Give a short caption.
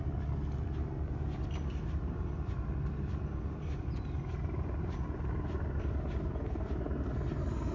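A steady low rumble throughout, with faint footsteps as someone walks on a concrete sidewalk.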